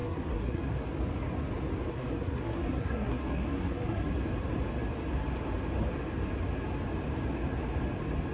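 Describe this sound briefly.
Taipei Metro train running, heard inside the passenger car: a steady low rumble of wheels on rail.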